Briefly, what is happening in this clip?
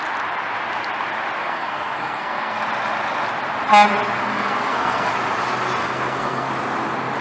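Heavy diesel trucks driving past on a street.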